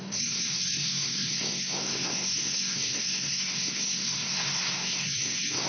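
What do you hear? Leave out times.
Compressed air hissing from a hand-held air hose as it blows excess flock powder off freshly flocked t-shirts, with a steady low hum underneath.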